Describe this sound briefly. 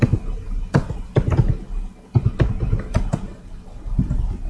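Keystrokes on a computer keyboard, typed slowly one key at a time.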